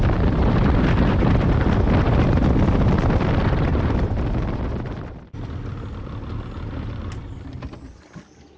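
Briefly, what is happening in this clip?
Johnson outboard motor running at speed on an aluminium jon boat, mixed with wind and water rush.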